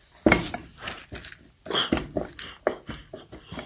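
Irregular knocks and clatter of a fire-damaged scooter engine's crankcase being worked by gloved hands as a stuck part is pried at, the loudest knock about half a second in and another cluster around two seconds.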